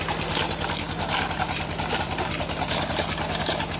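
Petter diesel engine running steadily under load, belt-driving a tubewell water pump, with a rapid even beat of about twelve strokes a second. Water gushes from the pump's outlet pipe into a concrete tank.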